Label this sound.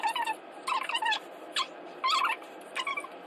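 pet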